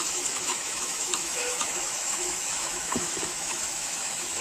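Onions, potatoes and spice paste sizzling softly in oil in a steel kadai, with a few scattered clicks and scrapes of a metal spatula against the pan as turmeric powder is stirred in.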